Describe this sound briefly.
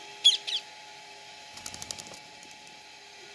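Indian ringneck parakeets giving a few short, harsh calls.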